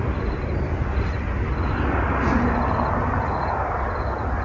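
Wind rustling the leaves of a snowball bush, swelling in a gust about two seconds in, over a low wind rumble. Faint high chirps repeat through it.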